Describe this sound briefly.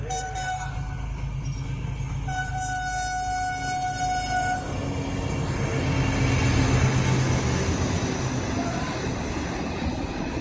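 KTM Class 26 diesel-electric locomotive sounding its two-note horn in two blasts.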